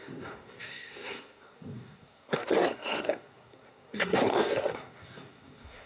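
A woman's short breathy vocal sounds, twice, as she climbs into a large built-in wardrobe, with faint rustling and movement noise in between.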